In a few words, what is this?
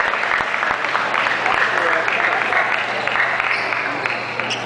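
table tennis ball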